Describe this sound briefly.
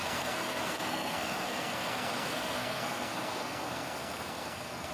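Heavy diesel trucks, a Mitsubishi Fuso Fighter and a Hino box truck among them, labouring up a steep climb with a vehicle horn tooting.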